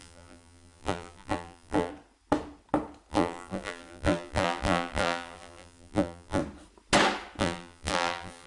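Irregular sharp taps and knocks on a wall panel as it is pressed and tapped into place against the corner trim, about sixteen in all, a few louder ones in the second half.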